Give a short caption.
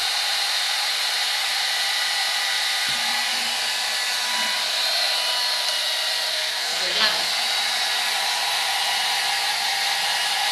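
Hand-held hair dryer running steadily: a rush of air with a steady motor whine over it, drying a damp paste coating on a bottle. Two brief clicks come through along the way.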